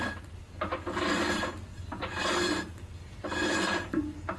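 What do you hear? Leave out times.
Brake shoes dragging lightly inside the brake drum of a 1964 Ford 4000 tractor as the drum is spun by hand.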